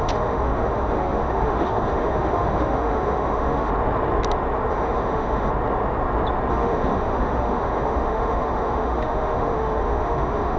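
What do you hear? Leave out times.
Steady road and engine noise inside a moving car's cabin as it drives along at a steady speed, with a few light ticks here and there.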